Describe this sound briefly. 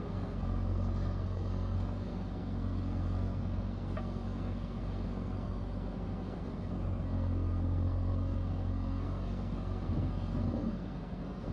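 JCB 3DX backhoe loader's diesel engine running under working load as the backhoe digs.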